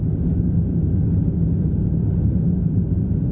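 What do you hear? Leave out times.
Cabin noise of a Boeing 747-200 climbing out after takeoff: a steady low rumble of the jet engines and rushing air, heard from a seat beside the wing.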